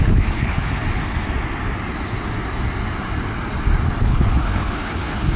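Wind buffeting the microphone in gusts, with a steady rushing hiss beneath it.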